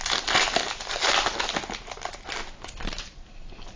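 Foil wrapper of an Upper Deck Ice hockey card pack crinkling and tearing as it is pulled open by hand. The crackling stops about three seconds in.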